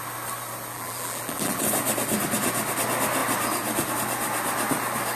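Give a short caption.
A thin saw blade held in the hand sawing through melamine-faced chipboard in quick back-and-forth strokes.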